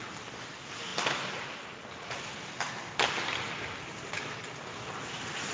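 Ice hockey play in an indoor rink: skate blades scraping the ice under a steady hiss, with a few sharp knocks of sticks and puck, the loudest about two and a half seconds in.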